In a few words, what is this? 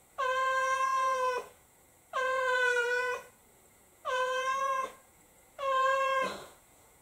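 cat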